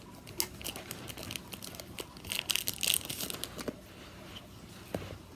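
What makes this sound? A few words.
card pack wrapper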